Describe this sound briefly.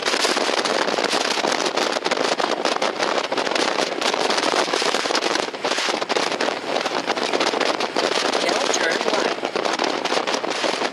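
Wind buffeting the microphone of a moving Harley-Davidson motorcycle, loud and crackling, with the engine running underneath.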